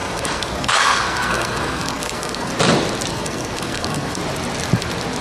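Heavy rain, a steady hiss, broken by a few sharp knocks or slaps. The loudest come just over half a second in and about two and a half seconds in.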